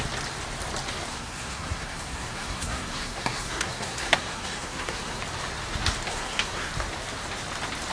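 Hailstorm pelting down with rain: a dense steady hiss of stones and drops hitting the patio, pool and ground, with scattered sharp cracks of single larger hailstones striking.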